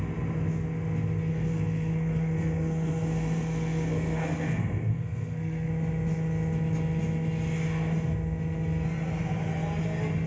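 Ride-film soundtrack played loud over cinema speakers: a steady low vehicle drone, with whooshing sweeps about four and eight seconds in.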